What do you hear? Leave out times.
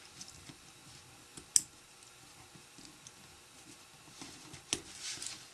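Plastic Lego pieces clicking and scraping as small wheels are pressed onto a train chassis by hand: a few sharp clicks.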